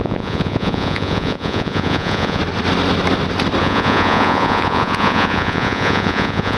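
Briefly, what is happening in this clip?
Motorcycle engine running steadily at cruising speed.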